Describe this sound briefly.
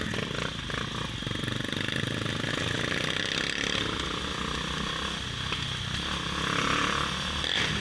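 Motorcycle engine running as the bike is ridden through traffic, revving up and easing off.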